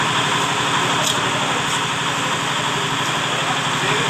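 A small engine running steadily, with an even, rapid chugging.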